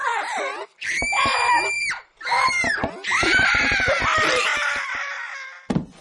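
Several screams, one after another and then overlapping, some wavering and some held long and high. A single low thud follows about five and a half seconds in.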